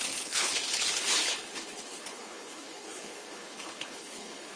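Crinkling, rustling handling noise, as of plastic packaging, during the first second and a half, followed by a few faint clicks. The centrifuge itself is not running: its lid is open.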